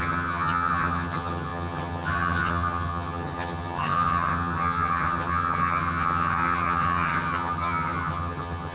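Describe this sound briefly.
Crows cawing repeatedly.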